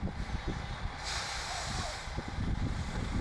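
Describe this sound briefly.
A heavy vehicle's engine running with a steady low rumble.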